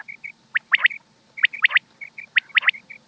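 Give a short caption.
Rain quail calling.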